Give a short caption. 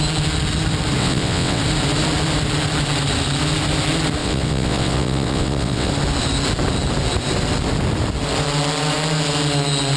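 Hexacopter's electric motors and propellers running in flight: a pitched hum that comes and goes several times and wavers in pitch, over a constant rush of wind on the microphone.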